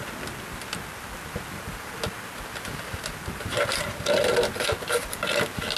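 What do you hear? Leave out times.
A thin plastic bottle being handled.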